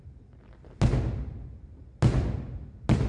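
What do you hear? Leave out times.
Aerial fireworks shells bursting, about fifteen booms at uneven intervals, some in quick pairs, each trailing off in a rolling echo.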